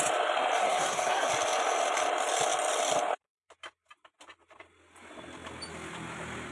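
A homemade woodturning tool ground from a scrap sickle blade cutting into a wood blank spinning on a lathe, a loud steady rough scraping that stops abruptly about three seconds in. A few sharp clanks follow as the metal tool rest is adjusted, then a low hum.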